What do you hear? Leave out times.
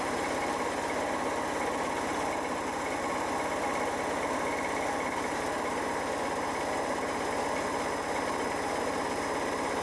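Beko washing machine spinning at a steady speed with its transit bolts still in and its drum bearings worn out: a continuous roar and whine with several constant tones, unchanging throughout.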